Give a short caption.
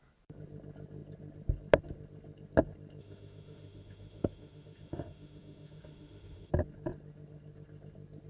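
Steady, fast-pulsing machine hum of a fish-tank pump, picked up by a camera under the water.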